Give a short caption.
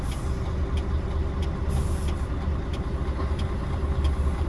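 Mercedes-Benz Axor truck's diesel engine idling, heard from inside the cab as a steady low drone, with a few faint clicks over it.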